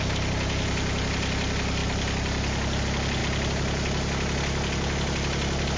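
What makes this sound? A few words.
engine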